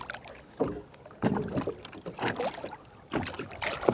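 Lake water splashing and sloshing around a hand as a smallmouth bass is released over the side of a boat, in a few irregular surges.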